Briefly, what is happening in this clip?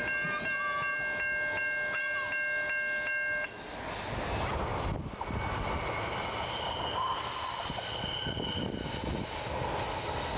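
Stainless-steel passenger carriages rolling past close by, the wheels clattering over the rail joints under a steady high-pitched ringing tone.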